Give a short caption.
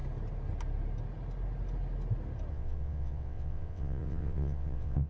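Car driving slowly, heard inside the cabin: a steady low engine and road rumble.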